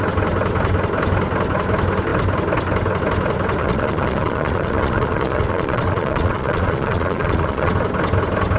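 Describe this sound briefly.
1958 Fordson Power Major tractor's four-cylinder diesel engine running at idle.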